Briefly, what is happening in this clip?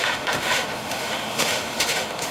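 A silicone spatula stirring and pushing crumbly stuffing mix with celery and onion around a skillet: irregular soft scrapes and rustles, a few sharper strokes among them.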